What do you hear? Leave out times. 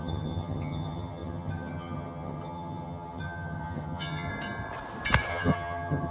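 Large metal tubular wind chimes ringing in the wind.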